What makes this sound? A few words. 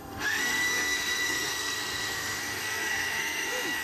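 leaf blower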